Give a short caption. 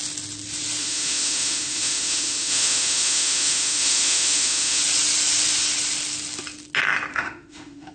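Butter sizzling and hissing as it is brushed over a hot seven-cavity non-stick pancake pan, with a steady low hum underneath.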